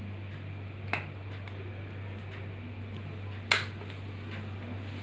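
Two sharp plastic clicks from a handheld oregano shaker bottle as it is shaken over food, a light one about half a second in and a louder one near three and a half seconds in, over a steady low hum.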